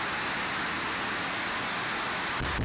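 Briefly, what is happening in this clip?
Jet truck's jet engine running: a loud, dense rushing noise with a thin high whine over it that slowly climbs in pitch as the engine spools up.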